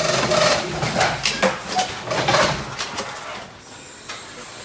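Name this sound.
handling noise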